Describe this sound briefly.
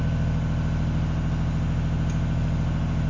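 An engine idling steadily at an even pitch.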